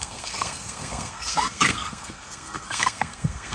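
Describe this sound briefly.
Young American Bully dogs play-fighting: dog vocal sounds and scuffling come in short, irregular bursts.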